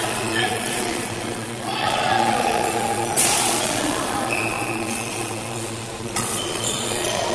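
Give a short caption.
Background sound of a busy indoor badminton hall: distant voices from other courts over a steady hum, with a few sharp racket-on-shuttlecock hits.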